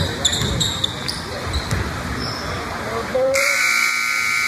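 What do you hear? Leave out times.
Basketball bouncing on a gym's hardwood floor amid echoing players' and spectators' voices.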